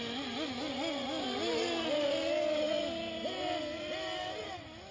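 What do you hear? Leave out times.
Small two-stroke engines of several gas-powered RC cars racing, their pitch climbing and dropping as the throttles open and close.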